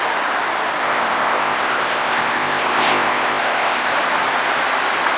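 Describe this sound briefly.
Steady rushing background noise with no distinct events, a faint low hum underneath.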